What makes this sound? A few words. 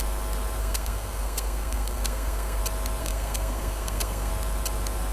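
room tone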